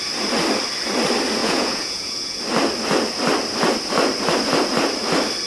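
Rainforest insects droning steadily at a high pitch, with a run of short rhythmic swishes, about five a second, from about three seconds in to five and a half, from a bird-of-paradise's wings during its spread-wing display.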